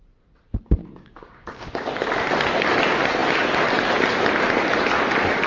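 Two short low thumps about a second in, then an audience applauding steadily.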